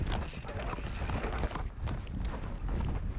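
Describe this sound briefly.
Wind buffeting the microphone of a GoPro Hero 8 strapped to a running dog's chest harness. Frequent quick knocks and scuffs come from the dog's strides jolting the camera and harness.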